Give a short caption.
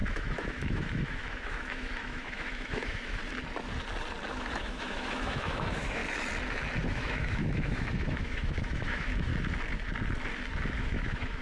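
Specialized Epic 8 Evo mountain bike rolling over dry dirt singletrack: a steady tyre-on-dirt hiss with scattered clicks and knocks from the bike. Wind gusts on the microphone come and go.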